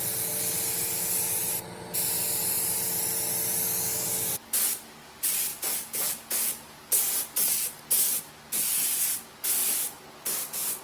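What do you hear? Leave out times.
Compressed-air paint spray gun hissing as it lays epoxy primer on a car chassis, in long passes broken by brief gaps where the trigger is released.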